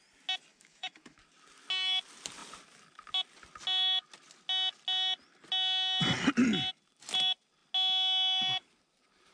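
Treasure-hunting metal detector beeping at one fixed pitch as it signals a buried target: short pips at first, then longer held tones from about five and a half seconds in. A short rustling burst about six seconds in.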